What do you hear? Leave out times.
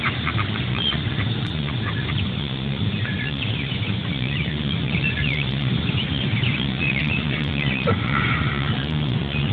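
Many short animal chirps and calls, scattered and overlapping, over a steady low rumble.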